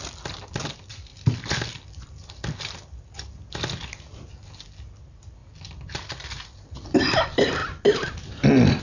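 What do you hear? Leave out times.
Gloved hands mixing sauce-coated noodles and fried chicken on an aluminium-foil sheet: scattered soft foil crinkles, wet squishes and small clicks.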